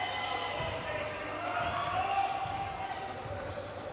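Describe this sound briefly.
Basketball dribbled and bouncing on a hardwood gym floor during play, with voices of players and spectators calling out, echoing in a large sports hall.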